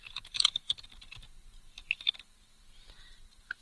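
Typing on a computer keyboard: a run of quick, irregular keystroke clicks.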